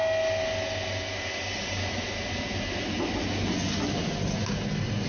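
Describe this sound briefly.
Mitsubishi GPS-III elevator's arrival chime.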